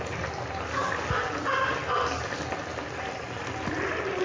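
Matar paneer curry bubbling faintly as it simmers in a metal kadhai over a gas flame.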